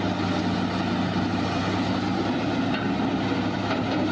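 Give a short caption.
Hitachi hydraulic excavator's diesel engine running steadily under load.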